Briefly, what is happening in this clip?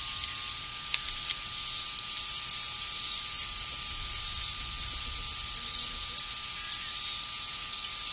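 Steady high-pitched buzzing of insects in summer grass, with a few soft clicks and rustles of cloth and a container being handled.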